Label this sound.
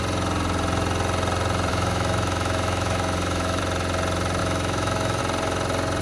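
generator engine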